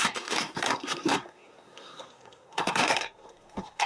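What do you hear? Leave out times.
Camp kitchen gear clinking and rattling as it is rummaged and lifted out of an aluminium storage box.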